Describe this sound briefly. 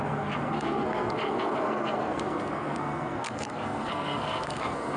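Waterfowl giving short, sharp calls over a steady rushing background noise.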